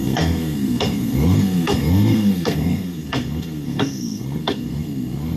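Sharp clicks repeating steadily, about three every two seconds, over a low wavering hum.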